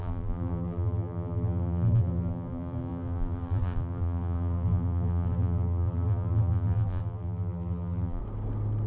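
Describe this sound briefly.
Turbocharged Toyota 1JZ straight-six in a Nissan S14 240SX, heard from inside the cabin.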